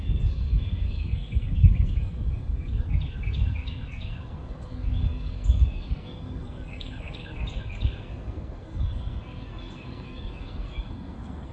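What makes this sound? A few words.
songbird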